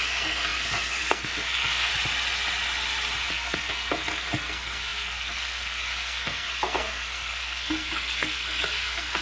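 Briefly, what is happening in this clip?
Seasoned raw chicken pieces sizzling in hot coconut oil in a frying pan. The sizzle starts suddenly as they go in and eases a little, with occasional taps and scrapes of a spatula stirring them.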